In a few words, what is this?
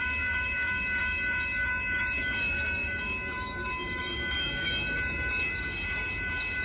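freight train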